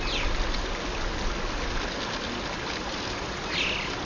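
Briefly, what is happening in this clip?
Alpine choughs calling: many short, high chirping calls over a steady background hiss.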